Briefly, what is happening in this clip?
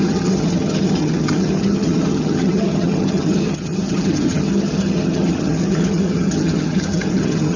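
Crepe batter sizzling in hot oil in a frying pan.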